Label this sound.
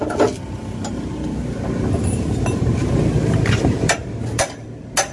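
wrench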